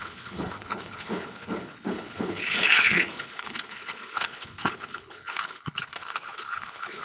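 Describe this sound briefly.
Small die-cast toy cars clicking and clattering against the plastic deck of a toy car-carrier truck as they are set down and pushed into line, in a run of irregular light taps.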